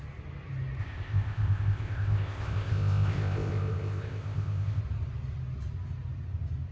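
Low rumble of a passing road vehicle, swelling to its loudest about halfway through and then fading.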